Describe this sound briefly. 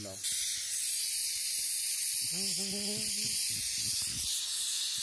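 Pressure cooker whistle letting off steam.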